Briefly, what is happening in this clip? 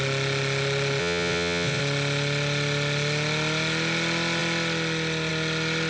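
Portable fire pump engine running at high revs, pumping water through the attack hoses to the target nozzles.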